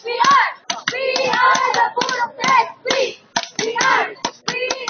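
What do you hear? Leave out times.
A cheering squad shouting a chant in unison, punctuated by many sharp claps.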